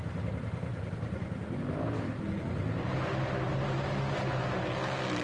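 Tube-chassis offroad race buggy's engine running hard under load on a steep dirt hill climb. The pitch steps up partway through, and the engine grows louder and rougher toward the end.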